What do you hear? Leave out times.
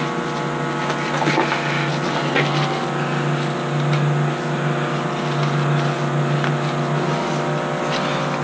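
A steady machine hum, its lowest part pulsing on and off.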